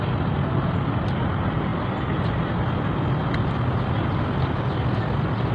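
Steady low rumbling outdoor background noise, like wind on the microphone or distant traffic, with a few faint clicks.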